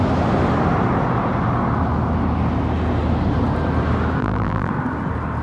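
A passing motor vehicle: a steady rumble and hiss that slowly eases off near the end.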